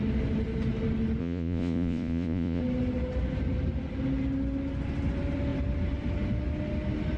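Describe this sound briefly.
Running noise inside an EN71 electric multiple unit gathering speed: a whine climbs steadily in pitch over the constant rumble of wheels on rail.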